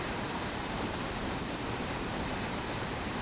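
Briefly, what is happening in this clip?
Suzuki GSF1250 Bandit motorcycle cruising at a steady speed: a constant rush of wind and road noise, with the engine's hum faintly underneath.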